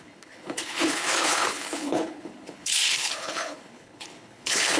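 Dry perlite being scooped from a plastic bin with a plastic scoop and poured into a plastic takeout container: gritty crunching and rattling in three bursts, about a second in, around three seconds in, and near the end.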